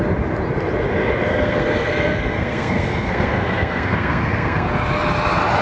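Jet airliner engine noise, a steady rushing sound with a faint steady tone, growing louder toward the end.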